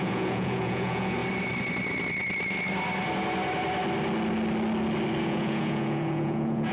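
Loud, distorted electric guitars from a live rock band, holding droning chords in a dense wash of noise. A wavering high tone rises out of it about one and a half seconds in.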